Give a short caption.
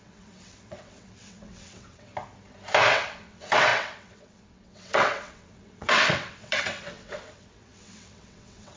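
Kitchen knife chopping salad vegetables on a cutting board: a dozen or so uneven knocks, coming in irregular groups.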